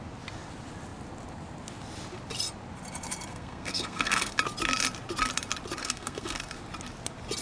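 Roasted coffee beans crunching and cracking as they are crushed between two nested stainless steel camp cups, with metal clinking. The crunching comes in bursts, about two and a half seconds in, again from about four to five and a half seconds, and briefly near the end.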